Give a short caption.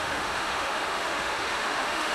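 Diesel engine of a 156 hp Merlo MultiFarmer 40.9CS telehandler running under load as it pulls a four-furrow plough through the soil.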